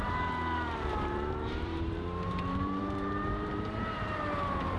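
Lifted Mazda Miata's engine running and revving while driving off-road, its pitch rising and falling several times.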